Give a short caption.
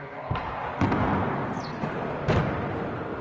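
BMX bike riding on wooden skatepark ramps: tyres rolling with a few thuds of the bike landing and knocking.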